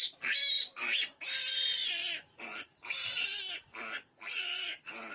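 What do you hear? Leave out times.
Piglet squealing in loud, high, repeated screams while held down for castration and injection, the distress call of a restrained piglet.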